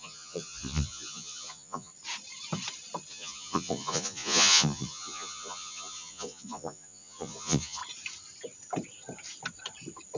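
A steady high-pitched insect drone, cicadas or crickets, from the riverbank, with scattered light knocks and clicks of fishing rods and tackle being handled on a small boat. A brief rush of noise about four and a half seconds in.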